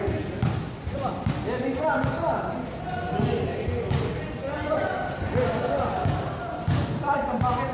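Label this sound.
basketball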